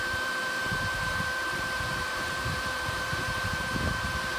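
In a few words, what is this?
bee vacuum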